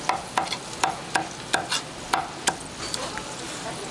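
Kitchen knife chopping on a thick wooden cutting board: a run of sharp knocks, about two to three a second, then a pause and one last knock near the end, over a steady hiss.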